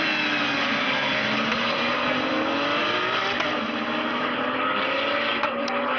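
Several Porsche 911 GT3 Cup race cars' flat-six engines running past and away one after another at installation-lap pace. Their pitches glide up and down as they accelerate and lift, with a few short sharp cracks.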